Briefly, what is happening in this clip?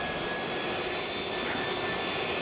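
Front-mounted winch on a Jeep Grand Cherokee running under load with a steady whine, reeling in its cable to pull the stuck vehicle out of the mud.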